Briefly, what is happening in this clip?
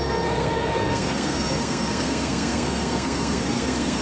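Steady drone of the HC-130N's four turboprop engines heard from inside the aircraft.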